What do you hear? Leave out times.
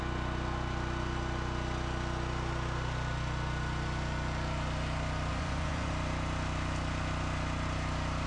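Dual-fuel portable generator running on propane.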